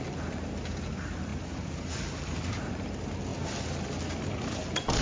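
Electric mobility scooter running, a steady low hum and rumble from its motor and wheels rolling on a hard floor. Near the end a much louder low rumble starts abruptly.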